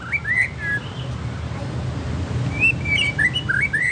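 White-rumped shama singing short whistled phrases of quick notes that slide up and down, one burst at the start and another from about three seconds in, over a low background rumble.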